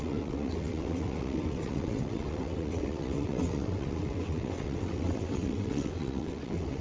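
Mumbai suburban local train in motion, heard from on board: a loud, steady rumble of wheels on the rails with faint clicks scattered through it.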